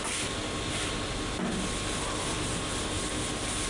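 Whiteboard duster wiping across a whiteboard, erasing marker writing, with one short knock about one and a half seconds in.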